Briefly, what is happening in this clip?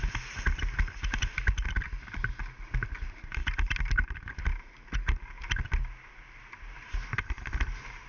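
Wind rushing over a body-mounted action camera's microphone during a fast downhill ski run, with the hiss of edges sliding over packed snow.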